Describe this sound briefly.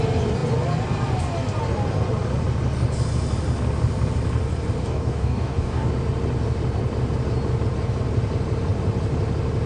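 Cummins ISL9 diesel engine of a 2009 NABI 40-foot transit bus running steadily, heard from on board: a low drone with a steady whine over it.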